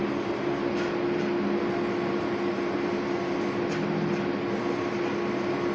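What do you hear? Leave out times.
Large-format flex banner printer running: a steady machine hum with a constant low tone, and a few faint ticks as the print-head carriage travels along its rail.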